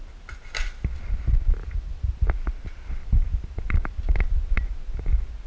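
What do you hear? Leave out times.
Footsteps and jostling gear picked up through a body-worn GoPro Hero 3: irregular low thuds.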